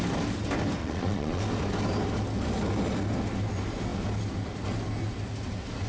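Tosaden street tram running, heard from inside the car: a steady low hum over the rumble of wheels on track.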